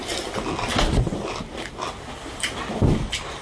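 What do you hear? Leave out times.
A person quietly chewing a Paqui One Chip Challenge tortilla chip.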